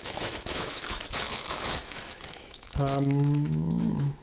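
Packaging crinkling and rustling for about two seconds as a telescope accessory is unwrapped by hand. About three seconds in, a man gives a short, sustained hum lasting just over a second.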